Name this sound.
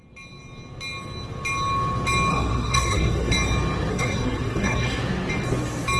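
train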